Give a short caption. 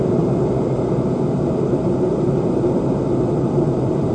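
Steady rumble of a moving car heard from inside its cabin: tyre and road noise with the engine running at an even speed.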